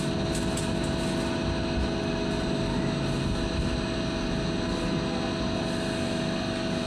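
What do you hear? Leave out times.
Light-rail train running, heard from inside the car.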